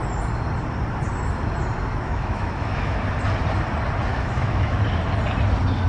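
Steady low outdoor background rumble with no distinct events, and a few faint high chirps near the start.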